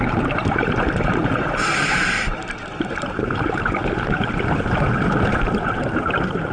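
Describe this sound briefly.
Scuba regulator breathing heard underwater: a short hiss of inhaling through the demand valve.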